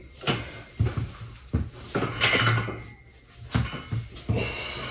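A weightlifter's sharp, forceful breaths under a loaded barbell during a squat, broken by several short knocks and clinks from the bar and plates in the power rack.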